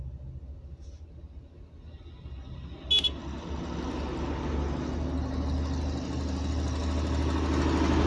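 A short horn toot about two and a half seconds in, then a truck's engine and road noise building steadily louder as a light-decorated lorry draws near.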